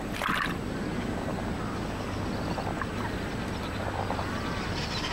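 A brief splash of water about half a second in, over faint wetland ambience with a few soft chirps.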